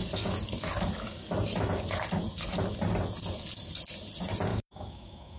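Wooden chopsticks stirring vegetables in a pot of hot broth: light liquid sloshing with scattered soft taps, with a brief dropout near the end.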